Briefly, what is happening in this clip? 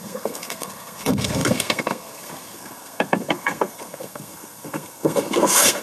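Plastic interior trim being worked with hand tools: irregular clicks, taps and short scraping, rattling spells as a screwdriver pries open the covers of a Mercedes W212 E-Class roof grab handle and a bit driver unscrews its fasteners, with a few sharp snaps among them.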